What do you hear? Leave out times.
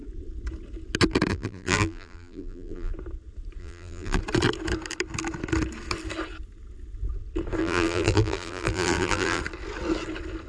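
Muffled underwater sound picked up by a submerged GoPro: a steady low rumble of moving water.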